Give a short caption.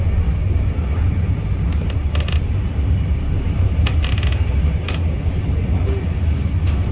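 Wind buffeting the microphone at the open window of a moving carriage hauled by steam locomotives, a heavy low rumble over the train's running noise.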